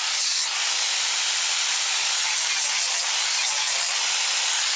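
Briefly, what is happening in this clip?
Electric angle grinder running steadily, its disc grinding and shaping a sonokeling (Indonesian rosewood) knife handle: a continuous high hiss.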